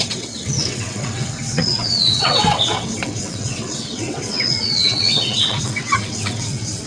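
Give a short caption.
Birds chirping.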